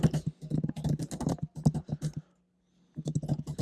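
Computer keyboard typing: a quick run of keystrokes for about two and a half seconds, a short pause, then another brief burst of keystrokes near the end.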